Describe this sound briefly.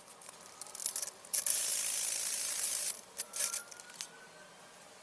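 Hacksaw strokes cutting through the metal hub of a telescope tripod's spreader strut.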